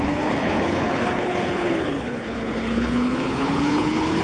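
Intercity coach's diesel engine pulling away, close by: the engine note drops about two seconds in, as at a gear change, then climbs again, over the hiss of tyres on a wet road.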